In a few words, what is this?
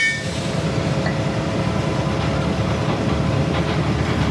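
steam press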